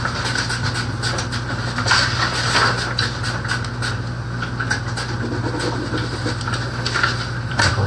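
Steady machine hum of a small room's ventilation, with light rustling and clicking as papers and clipboards are handled, and a few sharper knocks, the clearest about one and a half seconds in and again near the end.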